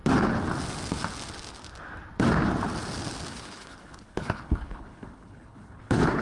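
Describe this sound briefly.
A 2-inch, 19-shot consumer fireworks cake firing shot after shot.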